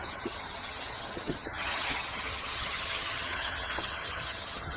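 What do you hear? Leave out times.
Chicken pieces and chopped onion sizzling in hot oil in an enamelled pan, with a steady hiss, while a plastic slotted spoon stirs them with faint scraping clicks against the pan.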